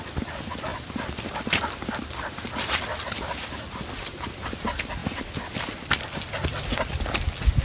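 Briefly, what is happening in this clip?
Footsteps crunching and rustling through dry fallen leaves, an uneven run of soft crackles.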